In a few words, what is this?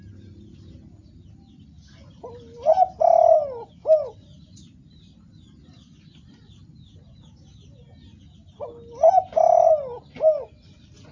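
dove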